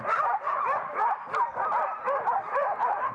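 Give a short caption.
A harnessed sled-dog team barking and yipping all at once, many dogs yelping over each other in a steady din, starting abruptly. The dogs are in harness and held in place, the excited clamour of a team waiting to be let go.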